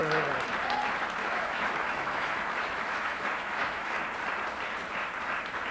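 Audience applauding, a steady mass of hand claps that slowly dies down. A voice trails off at the very start.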